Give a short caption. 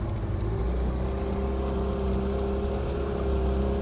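Yamaha 9.9 tiller outboard motor pushing a small boat.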